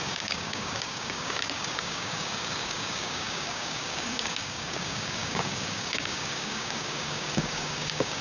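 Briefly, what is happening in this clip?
Black perforated metal camp-table panels being handled and fitted together.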